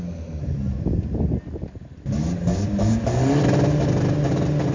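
Lifted Kia 4x4's diesel engine revving under load as it climbs a sandy off-road track. The engine note drops back with some clatter about a second in, then pulls hard again from about two seconds in.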